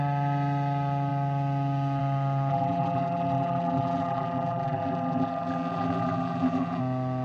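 Federal Signal STH-10 dual-tone outdoor warning siren coasting down after shutoff, its chord sinking slowly and steadily in pitch as the rotors spin down.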